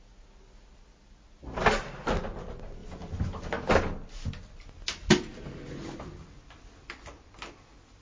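Elevator doors opening at a floor on a 1957 Haack traction elevator: after a quiet second or so, a run of metallic clatters and clunks as the car doors open and the glass-panelled landing door is pushed open, the loudest clunk about five seconds in, then a few lighter clicks.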